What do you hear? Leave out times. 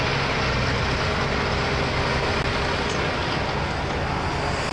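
Diesel engines of a tracked excavator and a dump truck running steadily under load while earth is moved, a continuous low drone.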